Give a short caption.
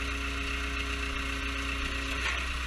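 Caterpillar 262B skid steer's diesel engine running steadily.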